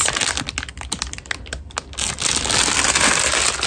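Clear plastic packaging crinkling and crackling as it is handled, sparse crackles at first and denser crinkling from about two seconds in.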